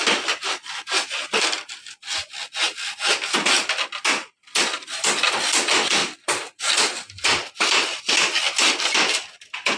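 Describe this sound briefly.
Saw cutting through bamboo in quick rasping strokes, in long runs broken by a few brief stops.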